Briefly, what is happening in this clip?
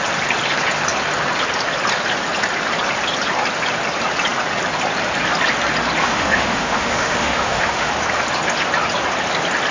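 Steady rain falling: an even hiss of countless small drops, unchanging throughout.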